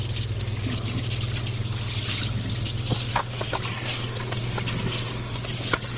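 Kitchen faucet running onto a wet shirt as it is rinsed by hand in the sink, water trickling and splashing off the cloth.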